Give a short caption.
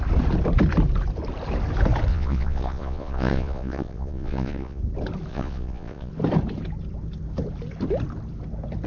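Water slapping and splashing against the hull of a small boat under way, in many short irregular splashes over a steady low rush of water and wind on the microphone.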